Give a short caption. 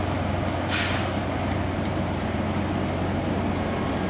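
Diesel engine of a Class 43 HST power car working under power as the train pulls away from a standstill.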